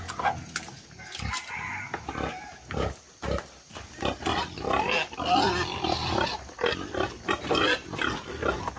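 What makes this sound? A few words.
wild boar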